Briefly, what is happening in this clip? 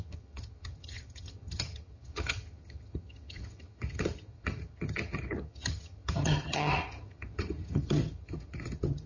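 Clear plastic shrink wrap being cut and peeled off an album box.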